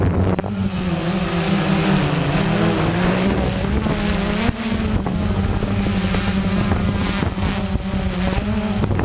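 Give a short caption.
Small quadcopter drone's electric motors and propellers humming, heard from the drone itself, the pitch wavering up and down constantly as the motors change speed in gusty wind. Wind noise runs under it.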